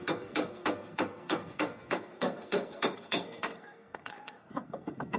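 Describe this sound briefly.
Hammer striking the rusted rear brake drum of a 2003 Honda Civic SI to knock it loose from the hub.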